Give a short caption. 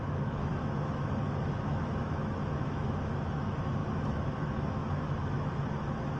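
Engine of a pile-driving rig running steadily, a constant low drone with no hammer blows.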